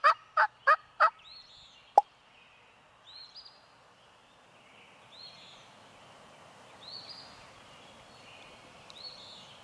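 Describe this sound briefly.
Wild turkey yelping.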